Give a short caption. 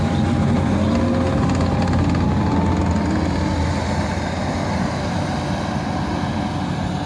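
Takeuchi TL6R compact track loader's diesel engine running as the machine drives and raises its bucket.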